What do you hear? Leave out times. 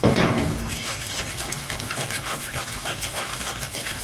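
Soapy water sloshing and dripping in a plastic tub as a doll's cloth arm is scrubbed by hand.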